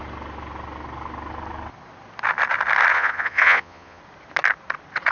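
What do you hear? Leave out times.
A car tyre pressing down on a black plastic cup lid.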